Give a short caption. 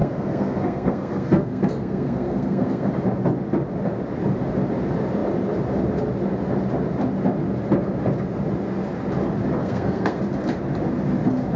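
Steam-hauled train running steadily along the line, heard from close behind the locomotive's tender. There is a constant rumble and low hum, with wheels clicking over rail joints at scattered intervals.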